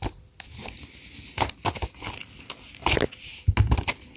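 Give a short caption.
Fingers scratching and picking at the shrink wrap on a Blu-ray case in scattered short scrapes and clicks.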